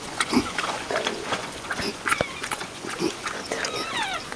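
A whelping dog snuffling and licking with many short wet clicks and soft snorts. About four seconds in comes a brief high, falling squeaky whine.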